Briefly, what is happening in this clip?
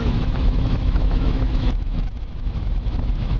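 Motor vehicle's engine running with steady low engine and road rumble, heard from on board as it drives along.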